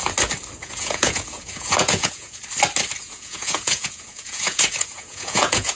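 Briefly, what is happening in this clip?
Tarot cards being shuffled by hand: a faint, irregular run of soft card flicks and slides.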